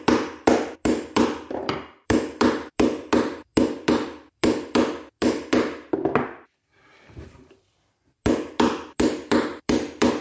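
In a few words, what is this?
hole punch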